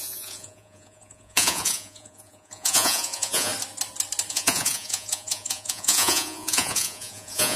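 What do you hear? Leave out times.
Metal shoelace tipping machine working.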